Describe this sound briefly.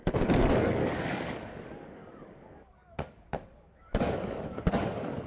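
Fireworks going off: a series of sharp bangs and bursts that each ring out briefly.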